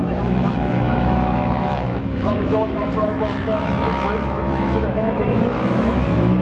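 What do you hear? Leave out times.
Polaris RZR side-by-side race car's engine revving hard and falling off again and again as it races round a dirt track, its pitch sweeping up and down with the throttle.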